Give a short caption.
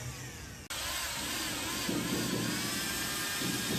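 Corded electric paddle mixer churning cement-based tile adhesive in a plastic bucket. The motor whines, its pitch falling and rising as the speed changes, and under it the paddle churns through the thick mix.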